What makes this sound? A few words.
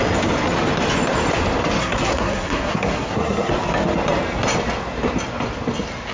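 train wheels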